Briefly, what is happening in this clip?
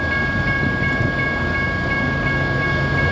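Freight train approaching behind CSX GE diesel locomotives: a low engine rumble grows steadily louder.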